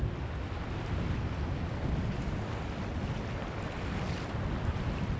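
Small waves washing up a sandy beach and spreading foam over the sand: a steady rush of surf, with wind buffeting the microphone as a low rumble.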